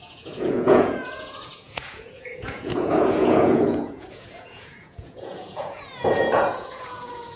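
An animal calling three times: a short call about half a second in, a longer one around two and a half seconds in, and another short one about six seconds in.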